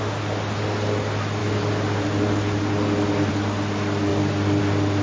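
A steady low hum under an even hiss, with a few faint held tones that grow slightly stronger partway through; no distinct event.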